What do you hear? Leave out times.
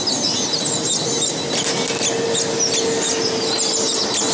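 Many small birds chirping and singing, with quick high-pitched calls and trills overlapping, over a steady background hiss.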